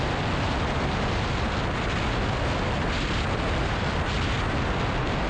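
Yamaha Aerox scooter ridden at speed under steady throttle, its engine mixed into a steady rush of wind and road noise on the camera mic.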